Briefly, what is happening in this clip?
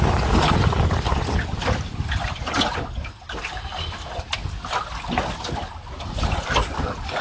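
Water lapping and splashing against the hull of a small boat sitting on choppy sea, in small irregular slaps.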